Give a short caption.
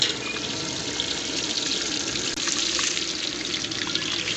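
Fish deep-frying in a large steel wok of hot oil: a steady sizzle and crackle of bubbling oil.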